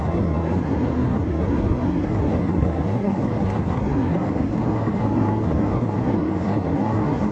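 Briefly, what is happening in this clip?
A Chikuhi Line electric train running steadily at speed, heard from inside the carriage: a continuous rumble of wheels on the rails that holds level throughout.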